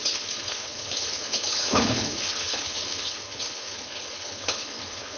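Sliced onions sizzling steadily in hot oil in a metal wok while being fried into birista, with a metal spatula clicking and scraping against the pan now and then as they are stirred, and one duller knock about two seconds in.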